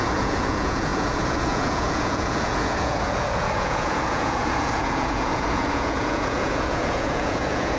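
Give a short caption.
Steady, even background noise with no distinct events, heaviest in the low range.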